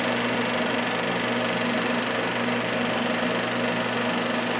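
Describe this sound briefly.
Film projector running: a steady mechanical whir and clatter with a low hum that does not change.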